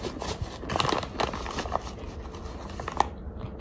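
Clear plastic bag of powdery white starch being squeezed and turned in the hand, crinkling and crackling in quick irregular ticks, busiest about a second in, with one sharper crackle about three seconds in.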